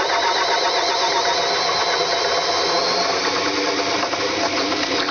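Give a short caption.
Makita GPH01 40V XGT brushless hammer drill-driver in low gear, boring a large self-feed bit into wet lumber near a knot.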